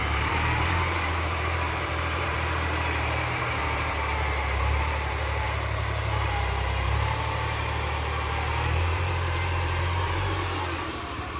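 Massey Ferguson tractor's diesel engine running under load as it pulls a trolley heaped with soil, a steady low drone with a faint wavering whine above it. The engine eases off slightly near the end.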